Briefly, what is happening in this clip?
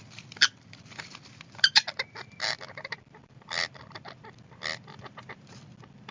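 Red-breasted parakeets giving short, harsh squawks at irregular intervals, some in quick clusters.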